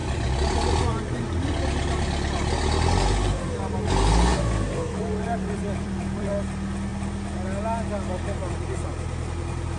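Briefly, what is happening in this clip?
Backhoe loader's diesel engine running loudly under load, its note stepping up and down as it revs while working stone.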